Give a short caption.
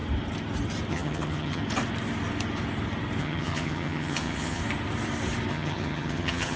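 Steady low rumble with a faint hum and a few light knocks.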